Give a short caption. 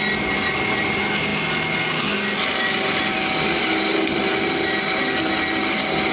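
DoAll C4100A horizontal band saw running, a steady mechanical drone with several steady whining tones on top.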